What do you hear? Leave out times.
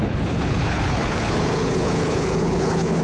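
Go-kart engine running loud under throttle, heard from the driver's seat over wind rushing on the microphone.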